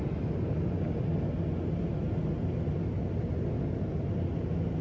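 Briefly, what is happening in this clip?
Car wash tunnel dryer blowers running, a loud steady rush of air heard from inside the car as it passes beneath them.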